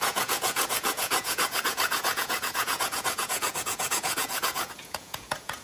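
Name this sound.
nutmeg grater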